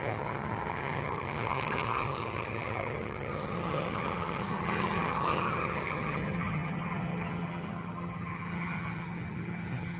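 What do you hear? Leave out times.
Banger racing cars' engines running hard as they race round the oval, with tyres skidding and squealing on the tarmac.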